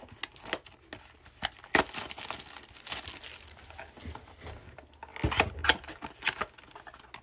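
Plastic shrink wrap crinkling as it is torn off a small cardboard trading-card box, then the box's cardboard flap being pried open. An irregular run of crackles and sharp clicks, loudest about two seconds in and again around five and a half to six seconds in.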